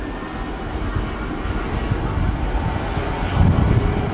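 Boeing 737-800 jet engines running with a steady whine and rush as the airliner rolls along the runway, growing a little louder. A low rumble swells briefly near the end.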